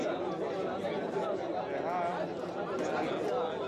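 Dense, overlapping babble of many men's voices studying Torah aloud in pairs in a yeshiva study hall (beit midrash), holding at a steady level.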